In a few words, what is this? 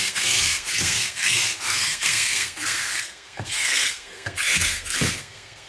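lint roller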